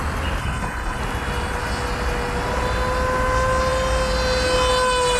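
AtomRC Dolphin flying wing passing overhead: the electric motor and propeller give a steady high whine at about a quarter throttle. The whine grows louder and fuller toward the end, where its pitch begins to dip.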